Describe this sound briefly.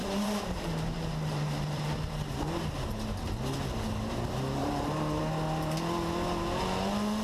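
VW Beetle race car's air-cooled flat-four engine heard from inside the cabin at racing speed, its note climbing and dropping repeatedly as the driver accelerates, shifts and lifts off, with tyre and body noise underneath.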